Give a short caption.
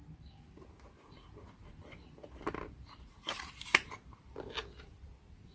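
Small wooden puzzle parts being handled and fitted together: irregular light clicks, taps and rustles.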